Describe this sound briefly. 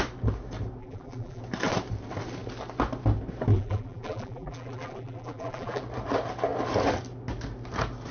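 Panini Contenders Football hobby box and foil card packs being handled and opened by hand: irregular crinkling and tearing of pack wrappers mixed with sharp clicks and taps of cardboard.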